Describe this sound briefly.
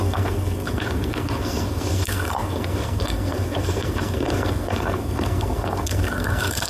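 Close-miked biting and chewing of crispy breaded fried chicken: irregular crunches of the coating and chewing, with a steady low hum underneath.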